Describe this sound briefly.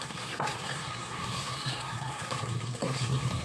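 Chicken pieces sizzling and bubbling in a reducing gravy in a pan as a wooden spatula stirs them, with a few sharp clicks of the spatula against the pan. The added water has half cooked off, so the gravy is thickening and beginning to fry.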